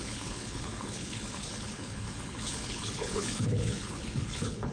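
Tap water running into a wash basin, with a soft thump about three-quarters of the way through. The water stops near the end.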